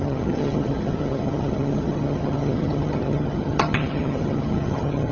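A snooker shot: a sharp click of the cue tip striking the cue ball, followed at once by a second click of ball on ball, about three and a half seconds in. Steady hall hum runs beneath.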